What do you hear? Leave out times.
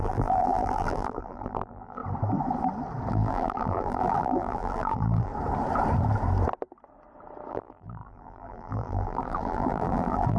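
Muffled underwater water noise picked up by a submerged camera, with irregular low thumps and gurgles.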